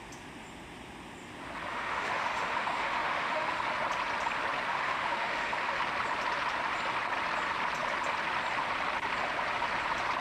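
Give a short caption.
Small rocky stream running over little cascades, a steady rush of water.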